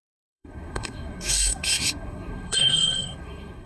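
Two faint clicks and two short rustling bursts, then a single bright metallic ding about two-thirds of the way in that rings for about half a second before fading.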